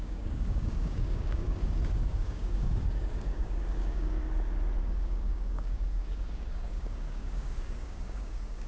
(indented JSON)
{
  "title": "stuttgart, dorotheenstraße",
  "description": "kopfsteinpflaster, nasse strasse, wenig verkehr, parkende fahrzeuge, türenschlagen, mittags\nsoundmap d: social ambiences/ listen to the people - in & outdoor nearfield recordings",
  "latitude": "48.78",
  "longitude": "9.18",
  "altitude": "252",
  "timezone": "GMT+1"
}